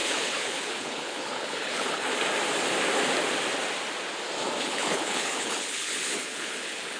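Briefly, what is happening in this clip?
Sea waves washing and breaking.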